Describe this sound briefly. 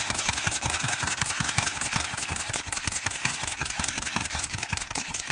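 Home-made overhead-valve flywheel engine, fitted with a muffler, running steadily with a fast, even beat of firing strokes.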